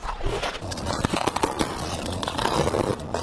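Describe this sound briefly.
Ice being bitten and crunched in the mouth.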